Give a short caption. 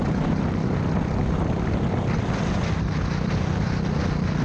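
Racing go-kart engine running hard, heard from the driver's seat, its pitch rising and falling as the kart accelerates and slows through the corners, with a steady rush of noise over it.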